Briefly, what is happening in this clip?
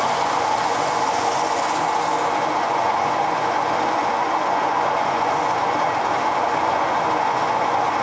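Wood lathe running steadily while coarse belt sandpaper is held by hand against the inside of a spinning manzanita bowl, a loud, even sanding rush over the motor.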